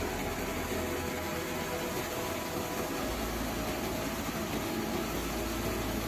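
Tractor-driven multi-crop thresher running steadily as mustard stalks are fed into it. The threshing drum and the tractor engine make a loud, continuous machine noise.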